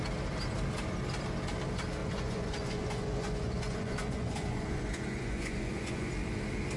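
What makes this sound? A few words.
truck engine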